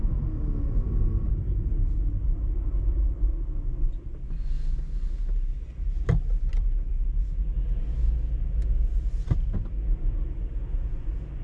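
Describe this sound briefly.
Car driving through city streets: a steady low rumble of engine and tyres.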